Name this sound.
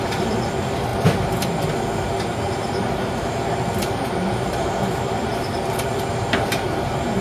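kitchen scissors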